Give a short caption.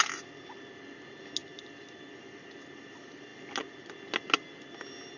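A few sharp clicks and knocks of small parts and tools being handled on a workbench.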